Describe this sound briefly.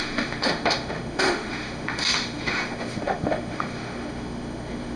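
A metal spoon and plastic measuring pitchers clinking and knocking as soap batter is spooned out and the pitchers are handled and set down on a stone counter.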